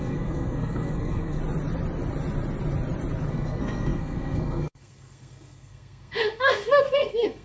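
Steady low rushing noise that cuts off abruptly about five seconds in. A moment later a person laughs, a quick run of about six high, rising-and-falling bursts.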